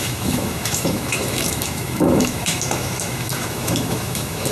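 Wooden spoon spreading thick, creamy chicken-and-vegetable filling in a glass casserole dish: faint wet squishing with scattered light clicks, one a little louder about two seconds in.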